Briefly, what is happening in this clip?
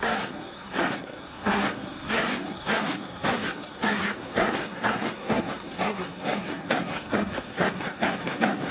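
BR Standard Class 4 2-6-4T steam tank locomotive 80079 starting away with a train.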